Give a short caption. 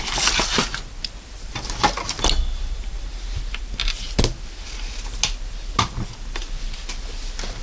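Rummaging through craft supplies in search of a roll of double-sided tape: scattered light clicks and knocks of small objects being moved.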